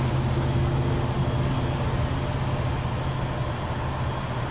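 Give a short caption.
Distant diesel freight locomotive approaching, heard as a steady low rumble.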